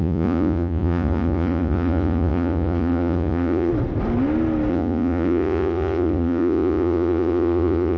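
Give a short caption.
Race jet boat's engine running hard at high revs, heard from on board. Its note holds steady, sags slowly.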